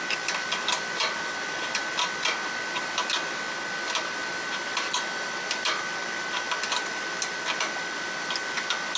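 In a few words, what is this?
wrench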